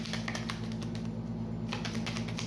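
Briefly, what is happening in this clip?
A deck of tarot cards shuffled by hand, a rapid run of light clicks as the cards slap together.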